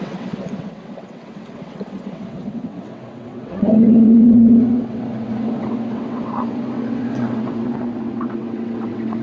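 Bass boat's outboard engine running at speed across the water, a steady engine hum under wind and water noise. About four seconds in the engine tone jumps louder for about a second, then settles into a steady drone.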